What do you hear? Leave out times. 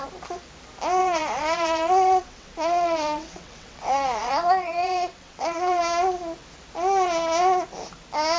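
A four-month-old baby cooing and babbling.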